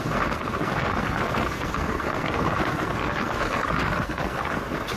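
Wind buffeting the microphone of a camera travelling at road speed, over a steady rumble of road and engine noise.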